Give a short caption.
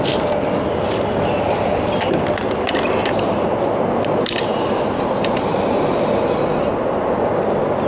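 Small plastic drone and hard carrying case being handled.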